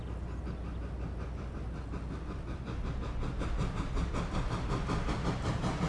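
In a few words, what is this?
steam locomotive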